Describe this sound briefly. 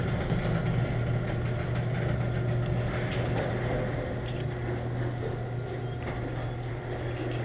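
Electric garage door opener running as the sectional garage door rolls up.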